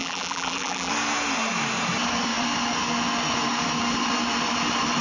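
Bosch router spindle on a CNC router running steadily at full speed with a V-bit, a high-speed motor whine and hiss. A lower whine from the machine steps up in pitch near the start and falls back about one and a half seconds in as the machine moves the bit into position to engrave.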